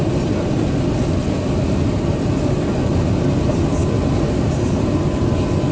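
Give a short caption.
Steady cabin noise inside an airliner on final approach: the drone of the jet engines and rushing airflow, with a faint steady high whine over it.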